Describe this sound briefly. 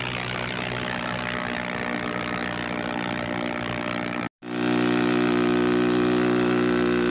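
Motorcycle engine held at high, steady revs while the rear tyre spins in a burnout.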